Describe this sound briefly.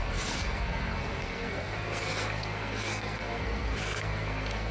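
A person slurping and eating instant noodles close to a clip-on microphone, with a series of short slurps through the first two-thirds or so.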